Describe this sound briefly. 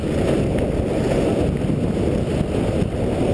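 Steady, loud wind rumble on the microphone of an action camera carried by a skier at speed down a piste.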